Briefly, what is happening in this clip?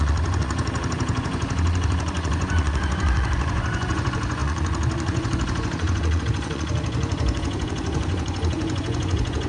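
The Kubota diesel engine of a hand tractor running steadily while plowing a rice paddy, with a low, uneven chugging.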